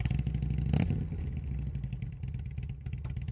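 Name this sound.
motorcycle engine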